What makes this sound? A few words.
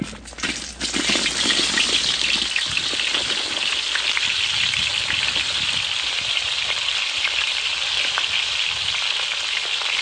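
frying food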